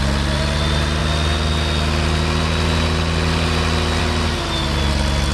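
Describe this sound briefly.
Massey Ferguson 265 tractor's three-cylinder diesel engine running steadily.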